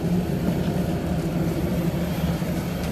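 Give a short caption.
Airport shuttle bus engine running with a steady low drone, heard from inside the crowded passenger cabin.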